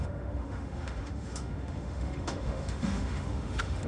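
Steady low rumble of wind and water noise on an open boat, with a few faint clicks and knocks. A low steady hum joins near the end.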